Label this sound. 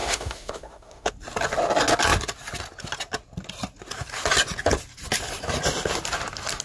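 cardboard box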